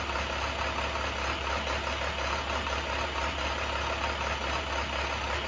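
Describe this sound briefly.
2008 International MaxxForce DT inline-six diesel engine on a run stand.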